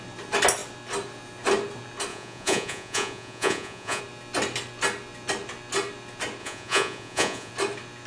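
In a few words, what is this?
hydraulic press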